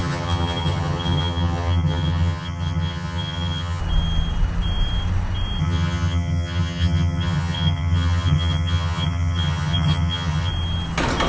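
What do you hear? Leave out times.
Motorised sliding gate at a tram depot opening.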